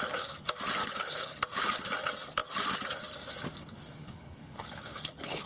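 A Briggs & Stratton 2 hp single-cylinder engine is being pull-started by its recoil starter cord. There are about four quick pulls, one a second, each a rasping whirr as the engine turns over without catching. A quieter pause with a few clicks follows near the end.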